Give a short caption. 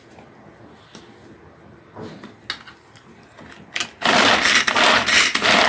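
Ganesh manual pull-cord vegetable chopper: after a few clicks as the plastic lid is fitted, the cord is yanked again and again in quick succession, spinning the blades through onion chunks with a fast whirring clatter, in three runs with short pauses.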